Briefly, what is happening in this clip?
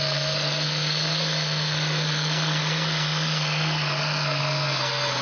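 The diesel engine of a modified International Harvester 1086 pulling tractor running flat out under heavy load as it drags the sled, a loud, steady engine note.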